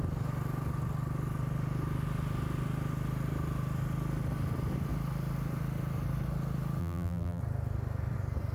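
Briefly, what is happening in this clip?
Motorcycle engine running under way.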